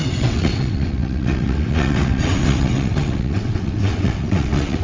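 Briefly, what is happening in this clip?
A mixed freight train's cars rolling steadily past at close range: a loud low rumble with a constant rapid clatter of wheels over the rail joints.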